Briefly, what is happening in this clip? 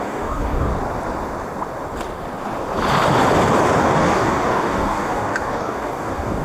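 Shallow sea water washing and small waves lapping, with wind buffeting the microphone.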